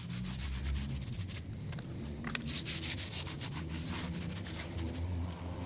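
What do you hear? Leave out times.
Air compressor running with a steady low hum, under the hiss of a paint spray gun and a few sharp clicks.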